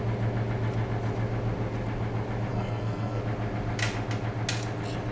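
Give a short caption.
A steady low machine hum, with a few light metal clicks as a bolt, nut and washer are handled at a battery terminal clamp.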